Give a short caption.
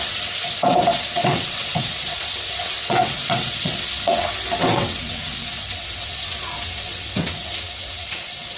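Minced garlic sizzling in hot butter in a nonstick frying pan, stirred with a plastic slotted spatula that scrapes and taps against the pan.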